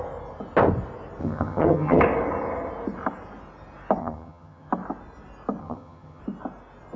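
An irregular series of sharp, reverberant thuds and knocks. The loudest fall about a half and one and a half seconds in, and fainter ones follow at uneven intervals, dying away.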